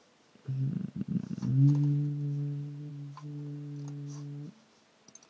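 A man's low, drawn-out hum of hesitation ("hmmm"), held on one pitch for about three seconds, followed near the end by a few faint computer mouse clicks.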